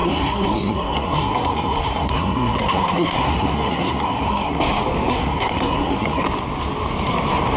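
Ride noise from an e-bike on city streets: a steady rushing of wind and road noise, with scattered clicks and knocks from the bike, one louder knock about five seconds in.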